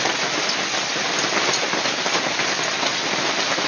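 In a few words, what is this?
hail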